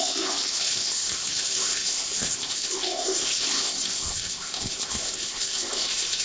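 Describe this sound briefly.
Ground-beef meatballs sizzling steadily as they brown in an Instant Pot's stainless steel inner pot on the sauté setting, with a few light clicks of a fork against the pot as they are turned.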